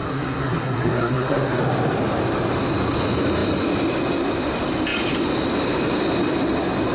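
Alstom Citadis 403 low-floor tram passing close by, its running noise swelling as it comes alongside. A steady high whine sets in about two seconds in, and there is a single sharp knock about five seconds in.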